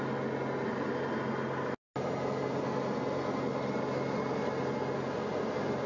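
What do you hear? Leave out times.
Diamond DA40 single-engine light aircraft's engine and propeller at high takeoff and climb power, heard from inside the cabin as a loud, steady drone.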